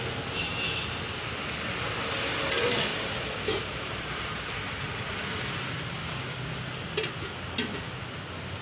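Steady street traffic noise with a low engine rumble, and several sharp clinks of a steel ladle against steel pots and plates.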